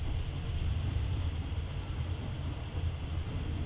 Soundscapes > Other
Train Ride, Bangkok, Thailand (Feb 24, 2019)
Sounds recorded on a train in Bangkok. Features rhythmic train movement, background conversations, and ambient city sounds.